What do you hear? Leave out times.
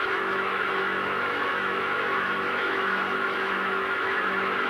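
Steady, loud mechanical drone, engine-like.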